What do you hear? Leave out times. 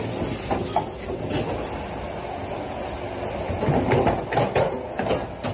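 Dish station clatter: plastic food containers, metal pans and plastic dish racks knocking and sliding on a stainless steel counter in irregular clanks over a steady rush of background noise.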